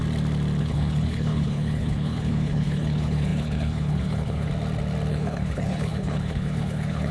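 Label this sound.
race car engine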